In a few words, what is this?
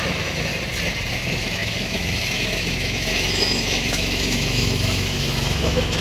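traffic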